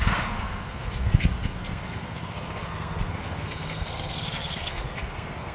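Scottish terrier rolling on its back in grass: faint rustling over a low steady rumble. A bird gives a quick falling trill of about ten chirps around three and a half seconds in.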